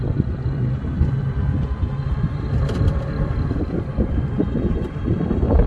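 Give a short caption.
Driving noise of a small electric car heard from inside.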